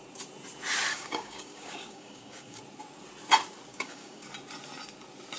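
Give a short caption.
Hands handling a metal gyro housing: a brief rustle and a few light metallic clicks and clinks.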